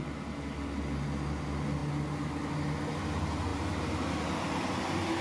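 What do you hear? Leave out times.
Northern Ireland Railways Class 3000 diesel multiple unit pulling away from the platform, its underfloor diesel engines running under load with a steady hum. It grows louder as the train gathers speed past the listener.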